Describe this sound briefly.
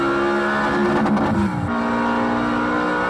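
Onboard sound of an RC short course truck's electric motor and drivetrain whining as it accelerates down the track.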